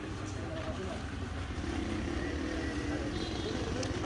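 A steady low rumble of a vehicle engine, with people's voices faint in the background.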